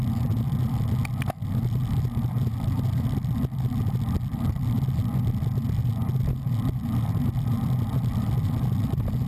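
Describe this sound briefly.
Wind buffeting a bike-mounted action camera's microphone at racing speed: a loud, steady low rumble, with a few faint brief clicks.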